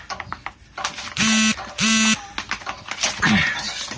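Two short, steady electric buzzes about half a second apart, each cut off sharply, as the corded electric chainsaw fails to start. Light handling clicks around them.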